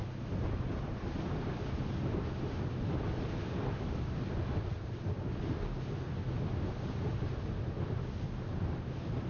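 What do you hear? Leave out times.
Motorboat under way, its engine a steady low drone beneath wind buffeting the microphone and water rushing past the hull.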